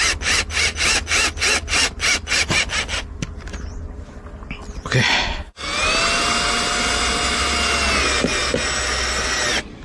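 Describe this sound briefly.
Electric drill driving a stubborn screw.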